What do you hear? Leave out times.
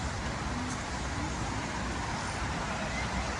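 Steady background hum of distant road traffic.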